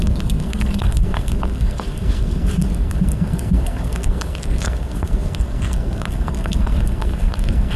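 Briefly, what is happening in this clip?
Yorkie puppy eating raw meat close to a microphone: wet chewing and mouth smacking, many small irregular clicks throughout.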